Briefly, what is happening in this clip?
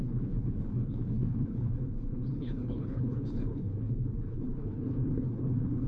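Car engine and road noise heard from inside the cabin while driving: a steady low drone, with the engine pitch drifting up and down a little a few times.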